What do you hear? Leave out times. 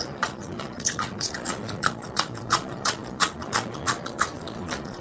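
Close-miked chewing of puri and chole (chickpea curry), with many short wet mouth clicks and smacks and a few louder ones now and then.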